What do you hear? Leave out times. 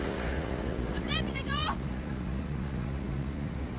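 A Tiger Moth biplane's engine running steadily in flight, heard from the open cockpit.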